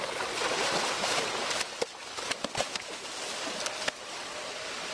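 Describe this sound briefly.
Large groupers thrashing in shallow pond water as they are scooped into a plastic basket, making continuous heavy splashing.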